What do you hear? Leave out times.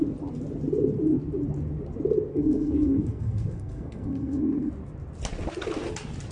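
Domestic pigeons cooing, many low burbling coos overlapping without a break.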